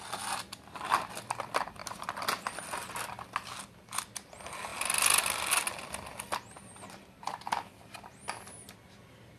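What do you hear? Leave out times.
Small plastic toy car handled close to the microphone: scattered clicks, taps and rattles of the plastic body and wheels.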